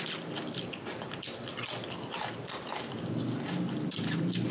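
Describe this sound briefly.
A person chewing crunchy food close to the microphone, with irregular crisp crunches between quieter chewing.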